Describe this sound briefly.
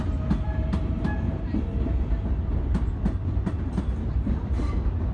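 New York City subway trains running through an elevated station.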